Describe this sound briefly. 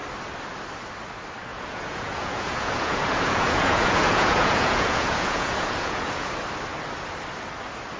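Ocean surf: waves breaking and washing back.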